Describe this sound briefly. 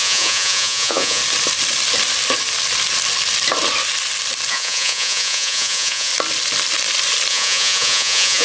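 Sliced onions, green chillies and curry leaves frying in hot oil in an aluminium pot with a steady sizzle.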